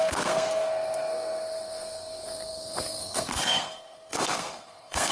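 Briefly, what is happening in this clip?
A string of about ten Beretta pistol shots fired on the move in quick pairs and clusters.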